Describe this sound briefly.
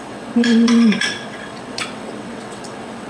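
A metal spoon clinking and scraping against a glass bowl of rice porridge: scattered clusters of light, ringing taps as the spoon dips and scoops.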